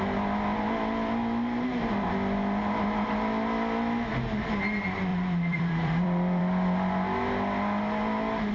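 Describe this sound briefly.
Peugeot 205 race car's four-cylinder engine heard from inside the cabin, at full race pace. Its note climbs under acceleration and drops off again as the driver lifts and brakes for each corner, several times over, with quick dips at gear changes.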